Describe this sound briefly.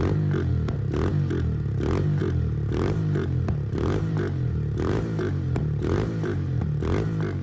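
150 cc single-cylinder motorcycle engine breathing through an aftermarket MK Race muffler, revved over and over in quick throttle blips with sharp pops between them.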